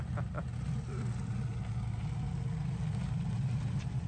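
Turbocharged 1835 cc air-cooled VW Beetle flat-four running at low speed as the Baja Bug drives up and pulls in close, a deep, steady engine rumble.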